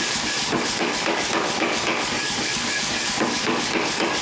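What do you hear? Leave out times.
Blacksmith's hand hammer striking a red-hot steel bar held in a bottom swage die on the anvil.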